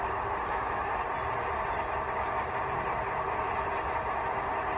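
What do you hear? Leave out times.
Sound-equipped model diesel locomotives running slowly, their onboard speakers playing a steady diesel engine sound with several held tones.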